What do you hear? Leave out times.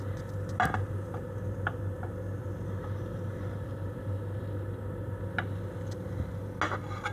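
Spatula tapping and scraping against a frying pan in scattered clicks.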